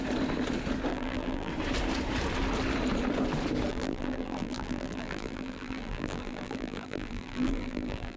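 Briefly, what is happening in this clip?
Santa Cruz Megatower enduro mountain bike riding down a dirt trail: tyres rolling over dirt and rocks, wind on the microphone, and knocks and rattles from the bike over bumps. A steady low hum runs under it.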